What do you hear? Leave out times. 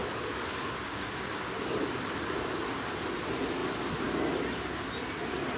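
A pigeon cooing over and over in soft, repeated phrases, with small birds chirping faintly at times and a steady low background hum.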